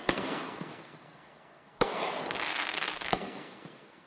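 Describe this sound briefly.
A 500-gram consumer fireworks cake, Jake's Fireworks 'Loyal to None', firing shot after shot.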